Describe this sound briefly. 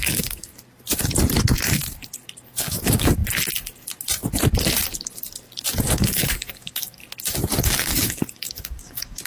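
Clear slime filled with soft jelly pieces and glitter being stretched, pulled and squeezed by hand, making irregular bursts of sticky crackling and popping. It opens with a quick run of sharp clicks.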